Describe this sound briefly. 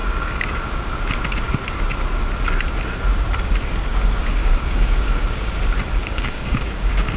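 Wind rumbling on the microphone of a bike-mounted action camera riding among a group of cyclists. Scattered light ticks and clicks come from the bicycles around it, bunched in several runs.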